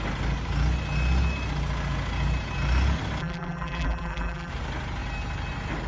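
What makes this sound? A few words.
reversing alarm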